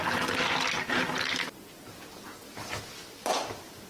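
Paper towel scrunched and rubbed through damp pumpkin seeds in a plastic colander: a dense, crackly rustle of many small clicks that stops about one and a half seconds in. A single sharp click follows about three and a half seconds in.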